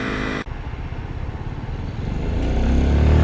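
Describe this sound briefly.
Motorcycle engine at a steady cruise, heard from the rider's helmet camera.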